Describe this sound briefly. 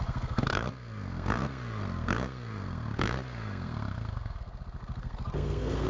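KTM 690 SMC R's single-cylinder engine, breathing through an Akrapovič exhaust, revved in four sharp throttle blips while the bike stands, each rising and dropping back.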